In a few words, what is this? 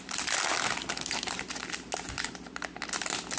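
card pack wrapper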